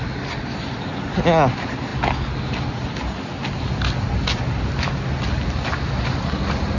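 Steady low hum of an outdoor heat pump or AC condensing unit running, with faint footsteps on pavement.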